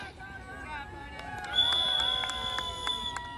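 Sideline spectators cheering and clapping at a children's soccer game, starting about two seconds in, with a long high-pitched note held above the cheers. It fades out just before the end.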